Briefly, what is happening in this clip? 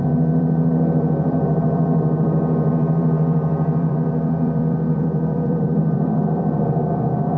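Large gongs played continuously, sounding a sustained, wavering wash of many overlapping deep tones with no single strike standing out: the continuous drone of a gong bath.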